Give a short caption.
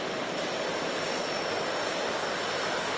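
Twin-turboprop plane (a de Havilland Canada DHC-6 Twin Otter) rolling past on the runway.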